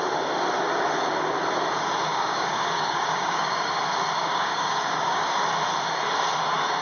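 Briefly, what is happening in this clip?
Northrop F-5E Tiger II jet fighters' twin turbojets running on the ground as they taxi: a steady, even rush of jet noise with a high, constant whine on top.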